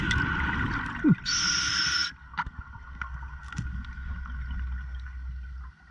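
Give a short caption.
A scuba diver breathing through a regulator underwater.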